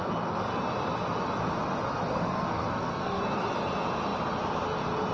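Steady rushing background noise with no speech, even throughout; a faint steady hum-like tone comes in near the end.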